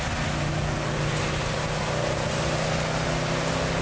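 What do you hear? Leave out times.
A motorboat engine runs over a steady rush of wind and water.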